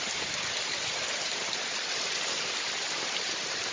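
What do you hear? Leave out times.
Steady rain falling, with water dripping off the edge of a hut roof, a constant hiss full of small drop ticks.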